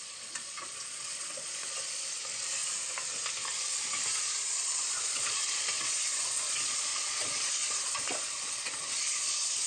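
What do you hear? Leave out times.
Lamb pieces sizzling as they fry in oil and chili masala in a stainless steel pressure cooker pot, while a wooden spoon stirs and scrapes against the pot, with freshly added yogurt being fried off until its whiteness is gone.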